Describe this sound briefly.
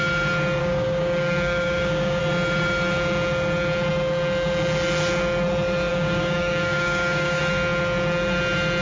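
The small electric motors of a scale-model car wash running steadily, a constant whine over a low hum.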